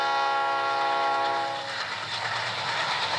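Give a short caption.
Freight train rolling past close by with the clatter of its cars.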